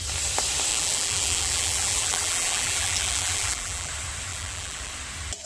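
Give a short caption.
A hot wok sizzling as a thin stream of brown liquid is poured in and bubbles.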